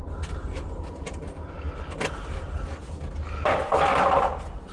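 Light metallic clicks of hand tools working on sheet metal, with one short, louder scrape and clatter about three and a half seconds in.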